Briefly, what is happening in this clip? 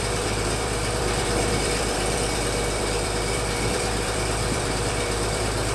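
Engine driving a fish-feed pellet extruder runs at a steady speed while the die pushes out strands of feed.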